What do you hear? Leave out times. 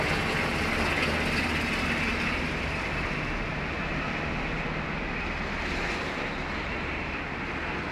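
Army Black Hawk helicopter flying low overhead, a steady, loud rotor and turbine noise.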